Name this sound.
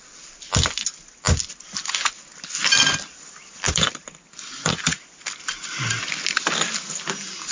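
hammer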